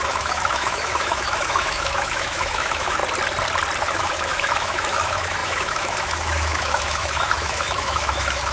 mettmann, neandertal, kleiner düsselzufluss
kleiner lebhafter zufluss der düssel im naturschutzgebiet neandertal, aufnahme morgens im februar 07, direktmicrophonierung, mono erst über dem offenen wasser dann unter kleiner brücke
- soundmap nrw
project: social ambiences/ listen to the people - in & outdoor nearfield recordings